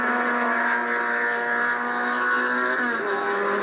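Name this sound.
race car engine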